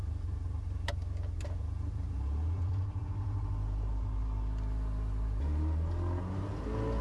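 Outboard motor of a Wooldridge Alaskan boat running under way, its pitch stepping up near the end. Two sharp clicks about half a second in.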